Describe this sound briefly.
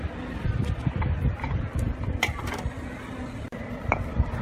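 Concrete paving blocks knocking against each other as they are set by hand into sand: a few sharp clacks.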